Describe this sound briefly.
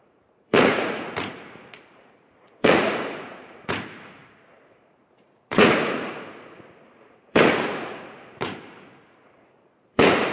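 A 20-shot firework battery (Profi Line 8.9) firing golden brocade palm shells with red tips one after another.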